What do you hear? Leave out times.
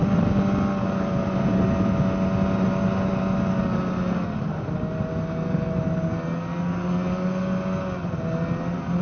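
Snowmobile engine running at trail-cruising speed, heard from the rider's seat.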